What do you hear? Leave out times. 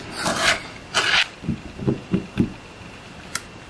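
Small neodymium magnet balls clicking sharply as they snap onto one another and onto a block of balls. The clicks come irregularly.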